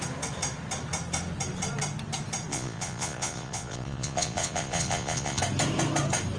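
Rhythmic metallic ticking, about five or six a second, over a low steady hum. The ticks grow louder and ring sharper from about four and a half seconds in.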